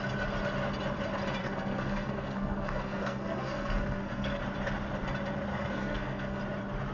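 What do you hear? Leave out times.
Ford TW30's turbocharged six-cylinder diesel running steadily under load, heard from inside the cab.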